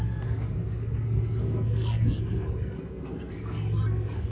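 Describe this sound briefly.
A steady low engine hum with a faint murmur of voices in the background.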